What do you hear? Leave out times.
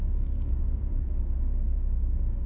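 Wind buffeting the microphone of a camera moving along with a cyclist, a loud steady low rumble with a hiss above it.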